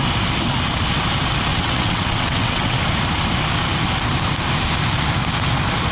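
A fire engine's diesel engine running steadily as it pumps water to a hose stream, with a constant rushing noise over it.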